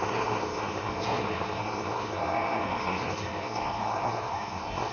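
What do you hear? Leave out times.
Jet airliner passing low overhead.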